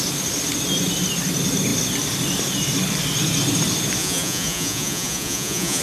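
Insects trilling steadily at a high pitch, with a few short warbling chirps in the first half and a faint low rumble underneath.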